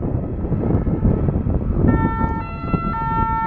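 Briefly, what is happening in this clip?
Ambulance siren sounding a repeating pattern of alternating steady notes.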